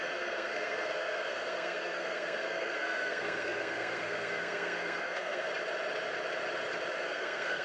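Scale-model Scania 113 truck running along a floor: a steady engine-like whir, with a faint whine that rises and falls a couple of times.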